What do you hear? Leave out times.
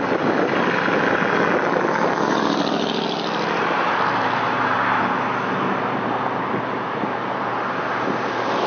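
Steady road and traffic noise of cars driving along a busy road, with slow swells as vehicles pass.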